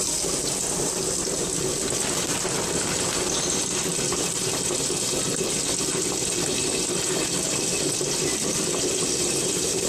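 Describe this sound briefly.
Floured pork chops frying in hot oil in a skillet.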